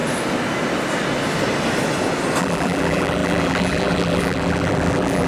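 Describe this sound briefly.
Double-stack intermodal well cars loaded with shipping containers rolling steadily past on the rails: a continuous rumble of wheels on track, with a faint high steady tone above it.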